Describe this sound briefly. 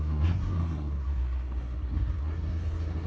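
Jeep engine running while driving, heard from inside the cabin: a steady low drone.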